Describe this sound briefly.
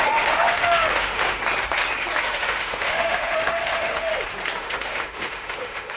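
Audience applauding after a big band's set, with a few voices calling out over the clapping.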